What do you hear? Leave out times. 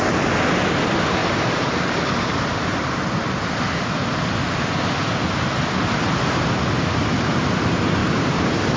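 Ocean surf on a beach: waves breaking and washing in a steady rushing noise that swells and eases.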